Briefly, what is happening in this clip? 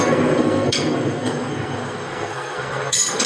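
Workshop machinery running steadily with a low hum, broken off briefly a few times, with occasional sharp metal clicks and knocks.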